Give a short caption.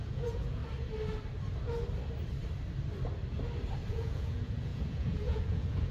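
Freight train of open-top coal hopper cars rolling past: a steady low rumble of steel wheels on rail, with occasional clicks and clacks and short, faint squeals.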